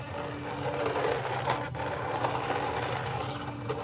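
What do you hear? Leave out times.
Small electric motor of a homemade remote-control toy truck whirring as it drives over concrete, running in spells that start and stop several times.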